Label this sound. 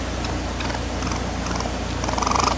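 raccoon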